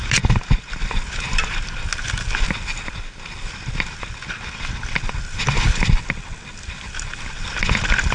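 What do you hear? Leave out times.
Mountain bike descending a steep, loose dirt trail, heard from a camera worn by the rider: a constant low rumble of tyres on dirt with frequent, irregular sharp clunks and rattles of the bike's frame, chain and suspension over bumps.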